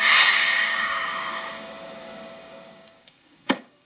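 A loud breathy hiss that swells, peaks just after the start and fades away over about two and a half seconds, over a faint steady hum. A single sharp click near the end.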